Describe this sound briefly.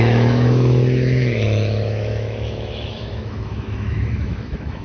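Vehicle engines driving off a car meet.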